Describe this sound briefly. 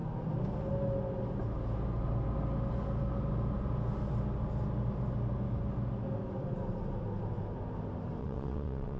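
Solaris Urbino 12 III city bus with a ZF gearbox under way: diesel engine and drivetrain running with a whine that rises and falls in pitch.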